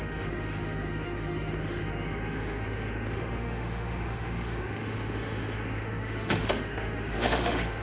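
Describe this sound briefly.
JCB 8026 CTS mini excavator's diesel engine running steadily while its hydraulic boom and bucket are worked.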